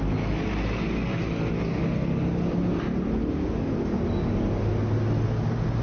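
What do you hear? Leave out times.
Welding-shop noise: a steady low mechanical hum.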